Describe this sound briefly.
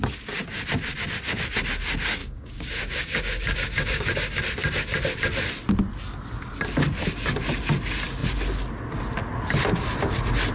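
Stiff-bristled barrel detailing brush scrubbing wet, cleaner-foamed engine-bay panels, in quick, irregular rubbing strokes with a few sharper knocks.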